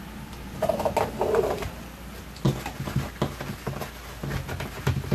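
A pen marks lines on fabric against a clear acrylic quilting ruler, making light taps, clicks and scratches. About a second in there are a few short, low, pitched calls.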